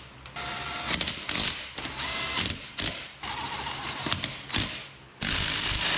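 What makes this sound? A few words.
impact wrench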